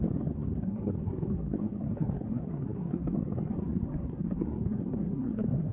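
Steady rushing and buffeting from a multirotor drone in flight: rotor wash and wind hitting the microphone of the camera slung beneath it.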